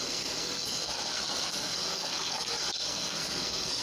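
Water pouring from a glass measuring cup into a nonstick saucepan that already holds some water, a steady splashing stream, with one short knock about three seconds in.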